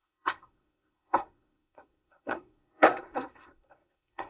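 Irregular light knocks and taps, about ten in all, as a carbon fibre cooling plate is shifted and pressed against a car's radiator core support while being test-fitted; the loudest knock comes a little past halfway.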